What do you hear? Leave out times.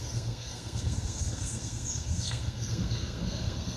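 Outdoor ambience.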